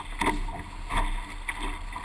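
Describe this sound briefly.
Water rushing and splashing against the hulls of a Weta trimaran sailing fast, with many small irregular splashes. It is heard close to the water through a GoPro's waterproof housing.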